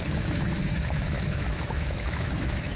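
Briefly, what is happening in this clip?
Snowmelt stream flowing out of a forest: a faint, steady rush of running water.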